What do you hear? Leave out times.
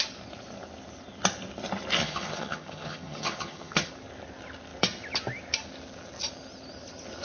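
Utensils knocking and clinking against a stainless steel pot.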